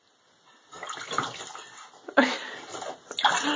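Bathwater splashing and sloshing as an otter thrashes and dives with a rubber duck, starting about a second in, with louder splashes about halfway and near the end.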